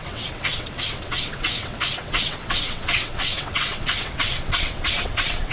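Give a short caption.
A kitten sucking on a finger.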